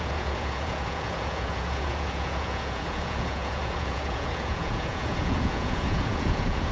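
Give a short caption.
JR East KiHa E130 series diesel railcar train approaching slowly.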